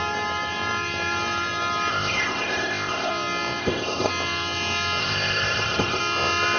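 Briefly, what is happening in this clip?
Vehicle horn held down in one long, loud, unbroken blare of several tones at once. A few short sliding whistles or cries rise and fall over it.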